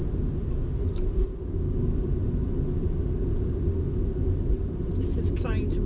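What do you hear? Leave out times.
Steady low rumble of a car's engine and tyres on the road, heard from inside the moving car's cabin.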